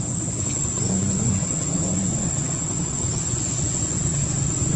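Steady low outdoor rumble with a constant thin high-pitched tone over it.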